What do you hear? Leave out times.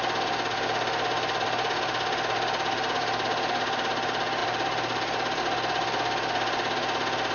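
Movie projector running steadily: a constant mechanical whir and clatter with one steady tone.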